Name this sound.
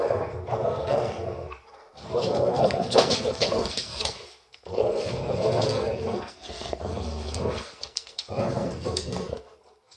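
dog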